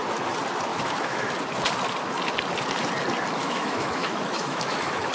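Outdoor ambience: a steady rustling hiss with scattered sharp clicks and snaps.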